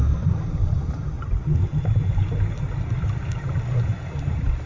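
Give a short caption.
Scuba regulator breathing heard underwater through a camera housing.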